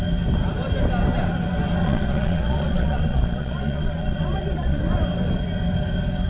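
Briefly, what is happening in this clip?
A fishing boat's engine running steadily, with voices in the background.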